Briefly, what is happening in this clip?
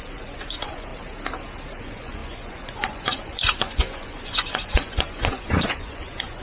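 Small bird pecking at fat balls in a wire-cage feeder.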